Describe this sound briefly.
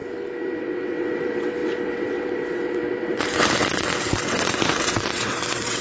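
Stick-welding arc from a Stanley Star 4000 inverter welder: the rod electrode crackles and sizzles on a rusty steel hinge, breaking off and restarting several times. A faint steady hum runs beneath it.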